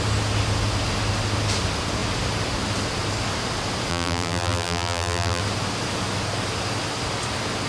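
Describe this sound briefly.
Steady low mechanical hum throughout.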